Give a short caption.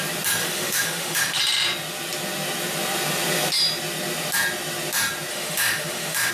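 Hand hammer striking red-hot round steel stock on an anvil, forging the flat jaw of a pair of tongs.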